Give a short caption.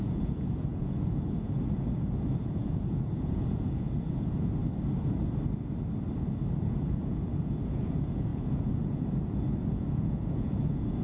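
Cabin noise of an N700-series Shinkansen running at high speed: a steady, unbroken low rumble with a faint steady high tone above it.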